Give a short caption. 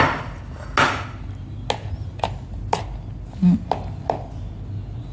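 Metal spoon tapping and scraping against a bowl while stirring cooked mung beans into sticky flattened green rice: sharp, irregular clinks and knocks.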